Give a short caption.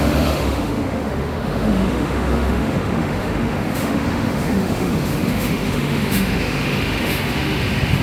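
Double-decker diesel bus engine running close by with a steady low hum.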